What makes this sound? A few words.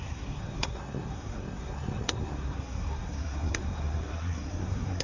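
electric fence charger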